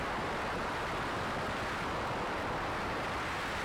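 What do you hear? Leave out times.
Engine and rushing wind in the open seat of an ultralight aircraft in flight: a loud, steady roar, with the wind buffeting the microphone.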